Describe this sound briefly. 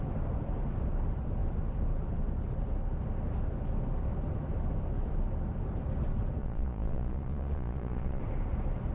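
Mercedes-Benz Actros truck's diesel engine and road noise while driving: a steady low rumble that stays even throughout.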